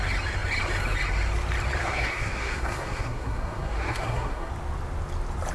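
Water splashing as a hooked bass thrashes at the surface of a shallow creek, over a steady low rumble.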